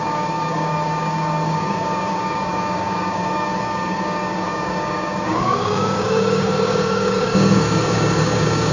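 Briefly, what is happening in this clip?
Intelitek Prolight benchtop CNC lathe spindle starting up: a rising whine that settles to a steady pitch.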